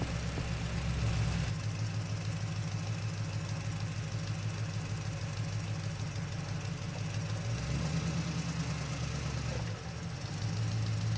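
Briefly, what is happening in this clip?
Electric motor on a homemade RC truck running steadily with a low, rapidly pulsing hum.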